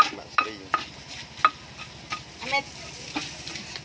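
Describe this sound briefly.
Stone pestle knocking and scraping against a stone mortar as cut fruit is crushed and mixed for rujak ulek.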